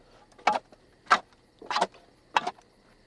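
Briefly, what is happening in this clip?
Shovel digging into soil.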